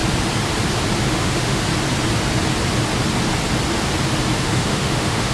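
A low waterfall spilling over a rock ledge into a shallow rocky creek, making a steady, even rush of water with no change.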